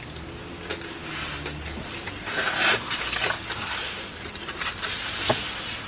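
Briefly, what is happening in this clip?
Paper packaging rustling and crinkling, with a seed packet handled and fried chicken being chewed.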